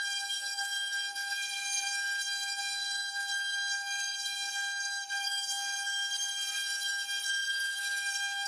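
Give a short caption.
Eight-spindle CNC router engraving a wooden board: the spindles give a loud, steady high-pitched whine that holds one pitch throughout.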